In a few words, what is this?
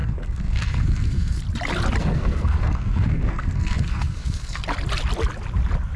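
canoe paddle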